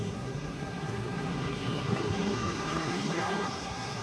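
Street traffic noise, with a vehicle horn sounding one long steady note about two seconds in, lasting about a second and a half.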